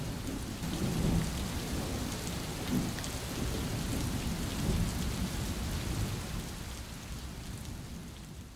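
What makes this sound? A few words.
rain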